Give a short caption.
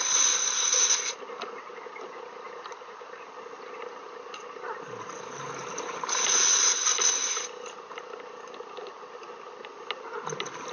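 Scuba diver breathing through a regulator underwater.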